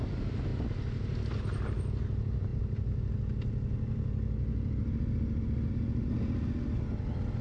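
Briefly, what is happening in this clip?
Adventure motorcycle riding slowly, its engine running steadily under a dense low rumble.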